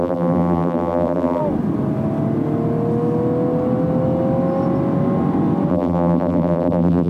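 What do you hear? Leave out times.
2018 Mini Clubman John Cooper Works' turbocharged four-cylinder engine, heard from inside the cabin, accelerating through the gears of its eight-speed automatic. The engine note climbs steadily and drops sharply at each upshift.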